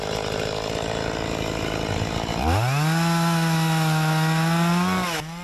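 Chainsaw running, then revving up quickly to a steady high pitch about two and a half seconds in and holding it, dropping off shortly before the end.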